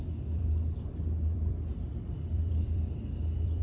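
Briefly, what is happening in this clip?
Backyard ambience.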